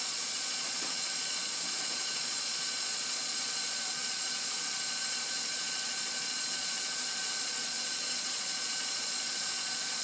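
Stand mixer with a whip attachment running steadily at speed, whipping pastry cream with heavy cream: an even whir with a constant high whine.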